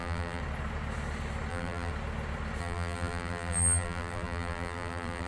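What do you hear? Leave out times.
A vehicle engine runs steadily.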